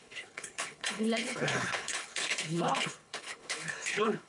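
Forks and spoons clinking and scraping against plates as two people eat noodles fast. Three short wordless voice sounds that rise and fall in pitch come a little after a second in, around three seconds and near the end.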